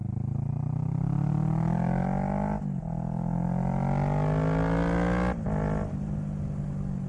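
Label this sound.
motorcycle engine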